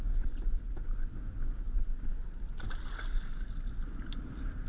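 Steady low rumble and hiss of a small boat on choppy water, with wind on the microphone and a few faint knocks.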